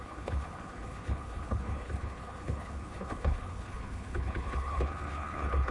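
Steady electrical whine over a low rumble, the whine shifting up slightly about four and a half seconds in, with a few faint clicks of a computer mouse.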